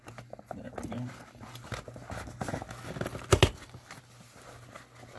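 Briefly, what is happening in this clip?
Cardboard shipping box being handled: scattered rustling and scraping with several sharp knocks, over a steady low hum.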